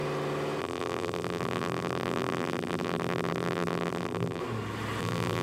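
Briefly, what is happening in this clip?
2016 Dodge Challenger Hellcat's supercharged 6.2-litre Hemi V8 running on a chassis dyno during a test pull. It idles with a couple of brief throttle blips.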